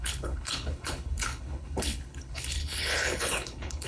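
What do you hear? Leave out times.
Eating sounds of a person chewing chicken thigh meat: a dense run of sharp wet clicks and lip smacks, with a few longer, louder stretches of chewing.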